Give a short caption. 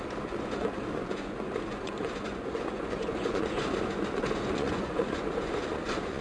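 Road and engine noise heard inside a moving car: a steady rumble of tyres and engine.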